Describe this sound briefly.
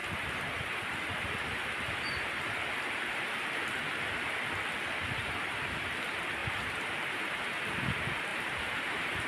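Heavy tropical downpour, rain hissing steadily on a flooded road and wet grass.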